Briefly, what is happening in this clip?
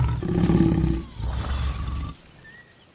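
Mating lions growling.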